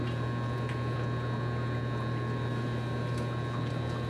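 Steady electrical hum with an even faint hiss and a couple of faint ticks, from running grow-room equipment.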